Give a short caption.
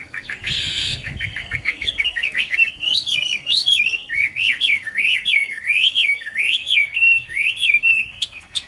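Caged Chinese hwamei singing loudly: a rapid, nearly unbroken stream of varied slurred whistles.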